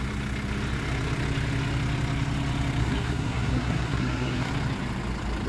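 Truck engine idling steadily while it runs a truck-mounted crane that lowers bonsai off the flatbed. A heavier low hum comes in about a second in and drops away about four and a half seconds in.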